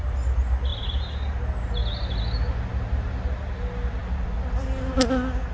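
Honeybees buzzing around an opened hive, a steady hum with a bee passing close by about four and a half seconds in. A sharp click sounds at the same moment.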